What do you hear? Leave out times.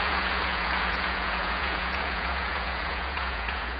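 Large audience applauding.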